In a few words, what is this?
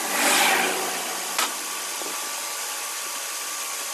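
putty knife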